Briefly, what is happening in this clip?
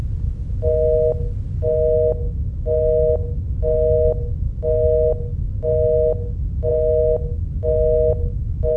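Telephone busy tone heard in the handset after the other party hangs up.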